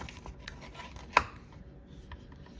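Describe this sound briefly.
Aloe vera leaf being filleted on a wooden cutting board.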